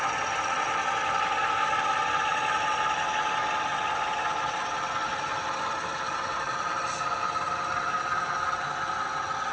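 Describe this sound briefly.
HO scale model freight train rolling past on the layout, with the model diesel locomotives' engine sound running steadily over the rattle of cars on the track.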